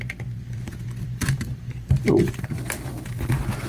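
A snap-off utility knife scraping and clicking against the seal and cardboard of a small trading-card box, a few sharp separate clicks with a short falling sound a little past two seconds in.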